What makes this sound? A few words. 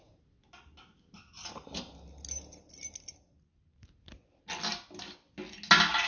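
fuel cap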